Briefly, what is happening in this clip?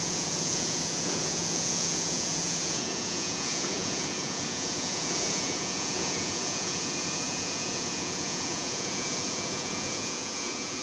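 Oxy-fuel cutting torch on a CNC gantry cutter hissing steadily over steel plate.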